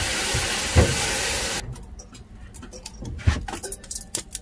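Heated aluminium cooking pot on a stove giving a steady hiss that cuts off suddenly about two seconds in, then scattered light ticks and crackles as cooking oil is poured into the hot pot.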